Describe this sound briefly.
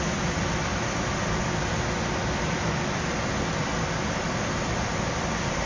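Bystronic BySpeed Pro 3015 CNC laser cutter at work cutting sheet metal.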